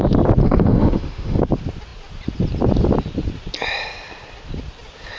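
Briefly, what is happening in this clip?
Wind and handling noise rumbling on the microphone in uneven surges.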